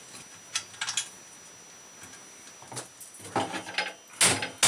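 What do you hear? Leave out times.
Hammer blows driving new wooden handles onto a wheelbarrow's steel frame.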